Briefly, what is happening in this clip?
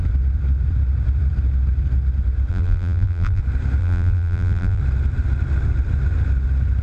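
Piston engine and propeller of a high-wing light airplane droning steadily in flight, heard from inside the cockpit.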